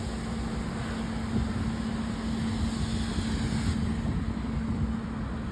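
Fire engine's engine and pump running steadily while supplying a hose line, a constant hum that fades near the end, over the rush of the hose stream and low wind rumble.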